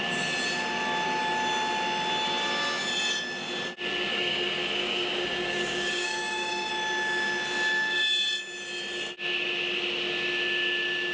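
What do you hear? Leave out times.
Power saw running and cutting wood: a steady loud machine noise with a constant whine, broken by a couple of brief dropouts.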